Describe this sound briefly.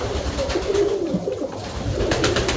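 Alföldi-Körösi tumbler pigeons cooing over and over, several birds' coos overlapping, with a few faint knocks.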